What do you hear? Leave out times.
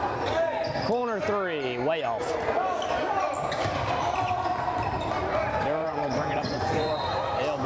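A basketball bouncing on a hardwood gym floor during play, with shouting voices of players and spectators rising and falling over it, in an echoing hall.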